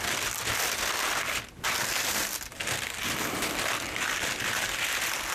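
Thin paper sewing-pattern pieces rustling and crinkling as they are handled and folded up by hand. There is a brief pause about one and a half seconds in.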